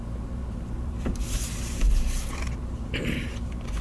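Playing-card-style tarot cards handled on a wooden tabletop: a light tap, a louder knock about two seconds in, and brief rustles of cards sliding. A steady low hum runs underneath.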